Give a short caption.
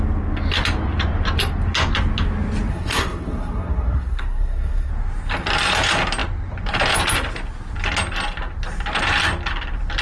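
Steel gears of an Archdale horizontal mill's gearbox being handled and slid onto their splined shafts: many sharp metallic clinks and clicks.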